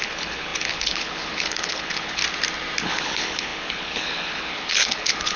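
Thin plastic snack-cake wrapper crinkling as it is pulled off and handled: scattered light crackles, with a louder burst of crinkling near the end.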